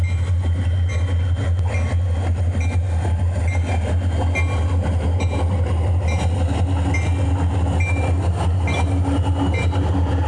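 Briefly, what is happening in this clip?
Bay Line Railroad freight train rolling past at night, loud and steady, with a strong low drone under the noise of the railcars.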